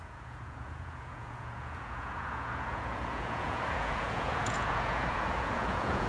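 Road traffic growing steadily louder over several seconds, like a vehicle approaching on a nearby road.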